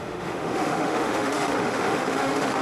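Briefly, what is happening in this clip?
High-speed blender running, pureeing soaked dried chilies into a smooth paste.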